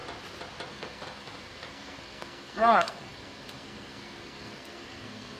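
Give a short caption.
Hammer blows on a Panhard EBR 90's sheet-metal mudguard, panel beating it back into shape on a steel workbench. The blows come in irregular bursts.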